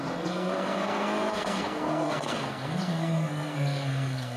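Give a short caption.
Race-prepared Opel Corsa's engine accelerating hard and backing off again and again as it weaves through slalom cones, its pitch climbing and falling in repeated sweeps.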